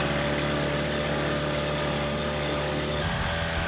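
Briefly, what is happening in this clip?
Small outboard motor running as the boat motors across the water. Its note changes abruptly a few times.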